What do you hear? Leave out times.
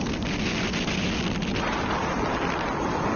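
Strong wind buffeting the microphone of a moving camera, over steady road and engine noise from a truck and passing traffic.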